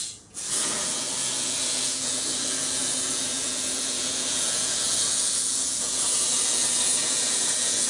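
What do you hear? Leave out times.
CNC air-plasma torch hissing.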